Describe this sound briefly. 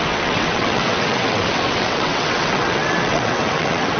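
Black Sea surf washing up onto a sandy shore: a steady, unbroken rush of breaking and receding waves, with faint voices of people on the beach.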